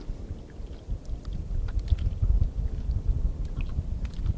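Low, uneven rumble of wind buffeting the microphone on an open boat at sea, with scattered faint clicks and taps.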